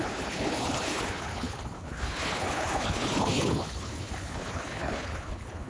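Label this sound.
ocean waves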